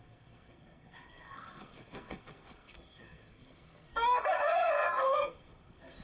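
Aseel rooster crowing once, a single crow of just over a second about three and a half seconds in.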